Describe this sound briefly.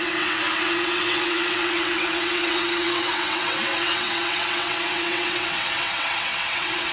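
Electric motor of a toy remote-control truck running as it pulls a loaded toy wagon: a steady whine over a whirring hiss.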